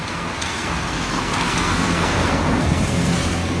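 Road traffic: a steady engine hum and road noise that grow gradually louder across the few seconds, as of a motor vehicle drawing near.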